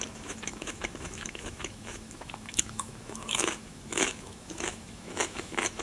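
Close-up chewing of crunchy food: a run of irregular crisp crunches and crackles.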